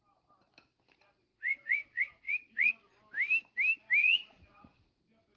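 A person whistling a quick run of about nine short, high, upward-sliding notes, starting about one and a half seconds in and stopping after about three seconds.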